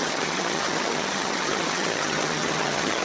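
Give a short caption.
River rapid: whitewater rushing steadily over rocks.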